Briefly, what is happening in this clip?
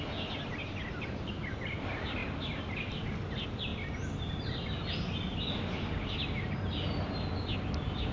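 Steady low drone of a small cargo boat's engine over the wash of the sea.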